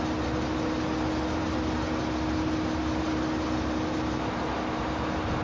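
A car idling: a steady hum with a held low tone over an even noise.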